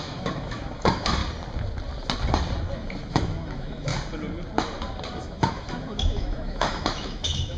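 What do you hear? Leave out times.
Badminton rackets hitting shuttlecocks and players' footfalls on a sports-hall floor: many sharp, irregular hits from this and neighbouring courts, over a steady murmur of voices in the hall.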